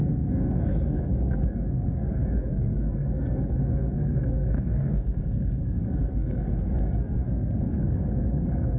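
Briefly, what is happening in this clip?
Steady low rumble of a bicycle ride picked up by a camera mounted on the bike, with a few brief clicks or rattles along the way.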